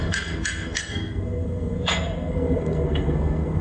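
Sharp taps on a metal pucking die, about three a second, knocking a freshly pressed black powder puck out of the die; the tapping stops about a second in, with one more tap about two seconds in.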